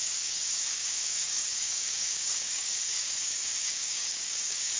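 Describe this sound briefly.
Ghee sizzling in a hot pan, heated to brown a whole marinated chicken.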